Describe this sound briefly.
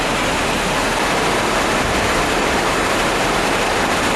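BR Standard Class 4MT 2-6-0 steam locomotive standing with steam escaping in a steady hiss.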